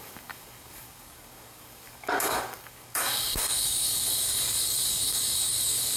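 TIG welding arc tack-welding a V-band flange onto an exhaust header: after a short noise about two seconds in, the arc strikes with a sharp click and then holds a steady, faint high-pitched hiss.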